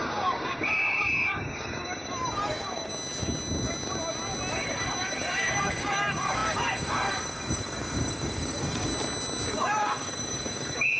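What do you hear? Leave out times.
Players and spectators shouting and calling across an open football ground, with two short whistle blasts.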